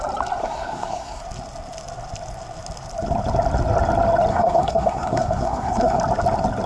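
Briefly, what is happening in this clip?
Scuba diver's regulator exhalations, heard underwater through an action camera's housing.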